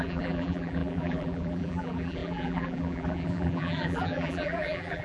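People talking nearby among market-goers, over a low steady rumble of road traffic.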